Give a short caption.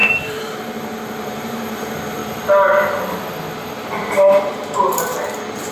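Steady hum inside a Kone EcoDisc lift car as it travels between floors.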